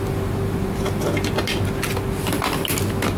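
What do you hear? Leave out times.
Small plastic puzzle blocks being picked up and set down on a tabletop and in a plastic grid tray: a scatter of light, irregular clicks and taps.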